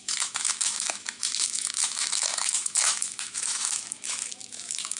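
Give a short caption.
Small plastic seasoning sachets crinkling and tearing as they are ripped open and shaken out over a pizza. The crackling comes in bursts.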